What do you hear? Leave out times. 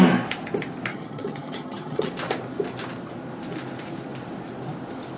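Dry-erase marker working on a whiteboard: scattered light taps and clicks over a steady room hum.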